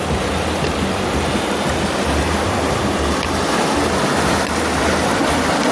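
Inland motor cargo barge passing close by: a steady low engine rumble under the wash of its bow wave along the canal wall, with a couple of faint clicks about halfway through.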